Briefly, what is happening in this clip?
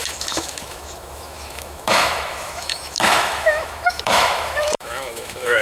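Axe chopping into the trunk of a standing ironwood tree.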